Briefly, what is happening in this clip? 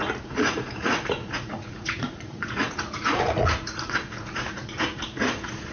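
Close-up chewing and crunching of a bite of raw cucumber, with wet mouth clicks.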